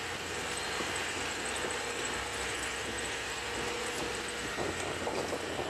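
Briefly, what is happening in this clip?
CJ 550 jeep under way on a rough dirt track: its engine runs steadily while the body and fittings rattle over the bumps. The low engine hum grows and fades a few times.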